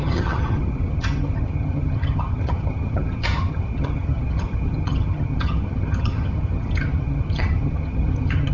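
A man eating soup from a ceramic bowl with a spoon: chewing close to the microphone, with sharp clicks every second or so.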